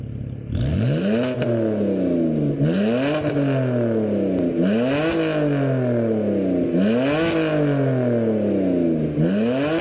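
BMW F10 523i's naturally aspirated inline-six, revved at a standstill through an aftermarket X-pipe exhaust with dual valved mufflers and quad tips. It idles for about a second, then gets five throttle blips, each climbing quickly and falling back slowly.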